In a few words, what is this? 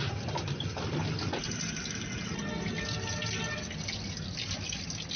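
tap water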